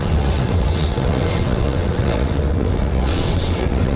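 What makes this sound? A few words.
rumble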